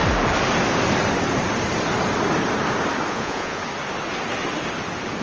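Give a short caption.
A steady rushing noise with no tune or voice in it, fading gradually away to silence as the soundtrack ends.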